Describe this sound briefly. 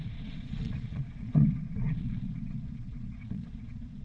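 Low, uneven rumble aboard a small fibreglass sailboat riding at anchor.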